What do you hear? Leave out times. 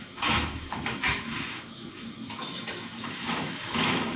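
A long iron fire rake clanking and scraping in a wood-fired oven as the fire is worked.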